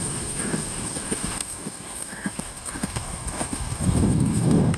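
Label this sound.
horse hooves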